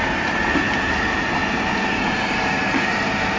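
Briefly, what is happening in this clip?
Robot vacuum cleaner running.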